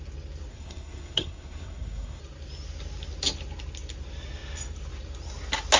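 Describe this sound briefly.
A few light clicks and knocks of the air rifle's metal parts being handled.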